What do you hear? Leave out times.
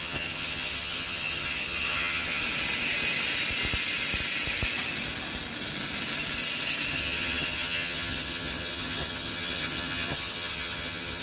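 Welding arc of a CLOOS linear seam welder's MIG torch sizzling steadily as the torch runs along a seam, with a few sharp pops of spatter scattered through it.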